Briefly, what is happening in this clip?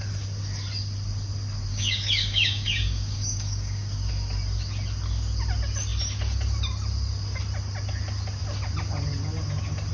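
Rose-ringed parakeets calling.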